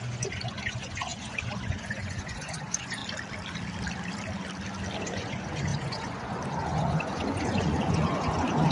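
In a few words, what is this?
creek water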